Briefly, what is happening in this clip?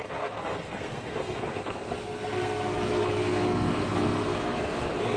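Motorboat engine running under way while towing, over a rushing noise of wind and water.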